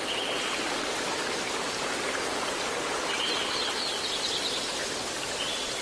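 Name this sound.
stream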